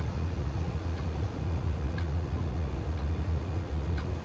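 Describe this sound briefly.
Steady low rumble of background ambience.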